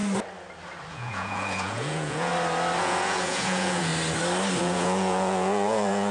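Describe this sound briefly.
Peugeot 205 rally car's engine revving hard again and again, the revs rising and falling quickly, as it is pushed out of the ditch and drives back onto the road.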